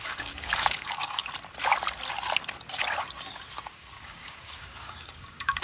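Water sloshing and splashing in a clay bowl as hands rub and rinse green chillies in it, in irregular bursts over the first few seconds, quieter for a moment, then another splash near the end.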